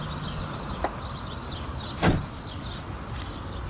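A car door, on the 1996 Toyota Crown, shut with one heavy thump about two seconds in, after a light click about a second earlier.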